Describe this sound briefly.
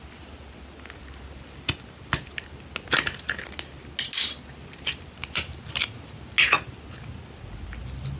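Hands squeezing and stretching blue glossy glitter slime, giving scattered sticky clicks, pops and crackles with quiet gaps between them.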